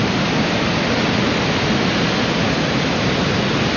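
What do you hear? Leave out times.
Yellowstone River waterfall: a large volume of white water pouring over the brink and crashing into the canyon below, heard up close as a loud, steady rush of noise.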